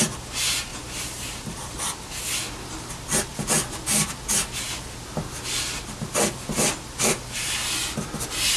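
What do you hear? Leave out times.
Graphite pencil drawing on paper: many short scratching strokes in quick runs, some harder and louder than others, with brief pauses between runs.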